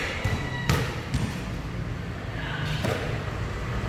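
A basketball strikes the hoop with a sharp knock and a brief ring, then bounces several times on a concrete court.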